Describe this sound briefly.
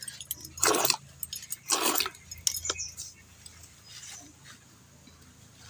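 A cow being milked by hand into an aluminium pail.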